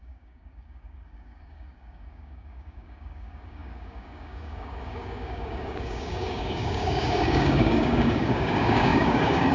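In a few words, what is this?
train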